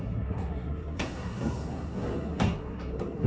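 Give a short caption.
Aluminium-framed glass entrance doors being opened and swinging shut, with several sudden thuds.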